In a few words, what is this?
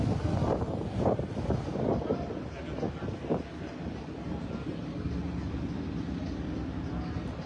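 engine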